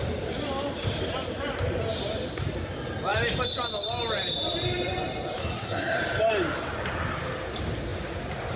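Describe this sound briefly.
Basketball game in an echoing gymnasium: the ball bouncing on the hardwood floor amid players' and onlookers' voices, with a few short high squeaks.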